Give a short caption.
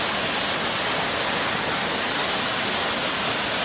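Waterfall cascading down a rock face into a pool.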